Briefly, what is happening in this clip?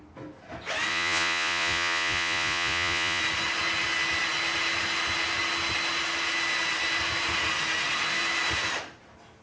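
Handheld electric drill drilling out blind rivets in a steel PC-case drive-bay frame, running in three bursts at a steady whine.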